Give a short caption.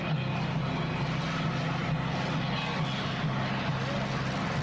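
Car engine held at high, steady revs during a burnout, the rear tyres spinning against the pavement and smoking.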